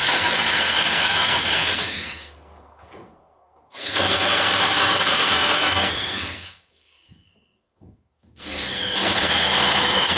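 Power drill boring into wooden framing, run in three bursts of about three seconds each with short pauses between, the motor whine tailing off at the end of each burst.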